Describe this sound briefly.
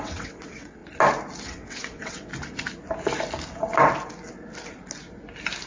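Silicone spatula stirring grated raw mango with salt in a glass bowl.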